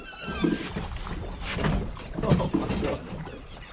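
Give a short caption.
Wind and water noise on an open boat.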